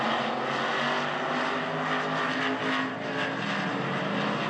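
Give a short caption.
Dirt-track stock car engines racing, several engines revving and easing off as the cars go through the turns.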